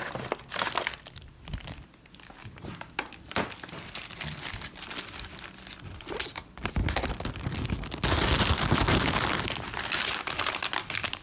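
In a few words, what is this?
plastic packaging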